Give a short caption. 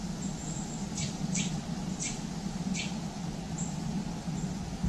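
Steady rush of a shallow river flowing past the angler's wading legs.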